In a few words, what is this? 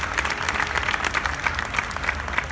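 applause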